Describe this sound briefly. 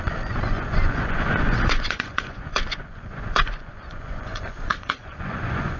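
A flock of snow geese calling steadily overhead.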